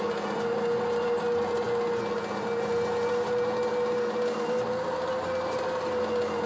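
Simulated Centurion tank engine sound from a Benedini model-tank sound card playing through small speakers, running steadily while the main drive motors are tested. A steady whine runs through it, rising slightly in pitch and holding.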